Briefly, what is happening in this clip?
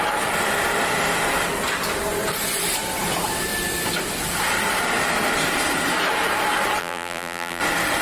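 Automatic elastic band cutting-and-joining sewing machine (JYL-B6050-XJ) running: a steady mechanical whine whose tones shift now and then, broken by a few short noisy bursts.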